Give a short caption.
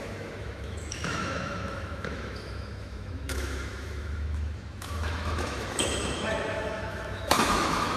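Badminton rackets striking the shuttlecock again and again in sharp cracks during doubles rallies, with occasional shoe squeaks on the court floor and players' voices between shots, echoing in a large hall.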